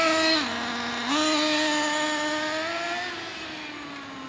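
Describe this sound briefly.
Motor of a 1:10 Kyosho Fazer electric RC touring car whining, its pitch rising and falling over and over as the car speeds up and slows down.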